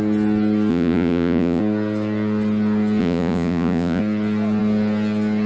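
Cruise ship's horn sounding one long, low, steady blast of about six seconds, starting abruptly and cutting off.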